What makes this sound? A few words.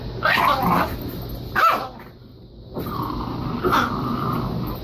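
dog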